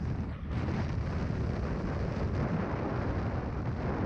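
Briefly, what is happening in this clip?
Wind of flight buffeting the microphone during a paraglider flight.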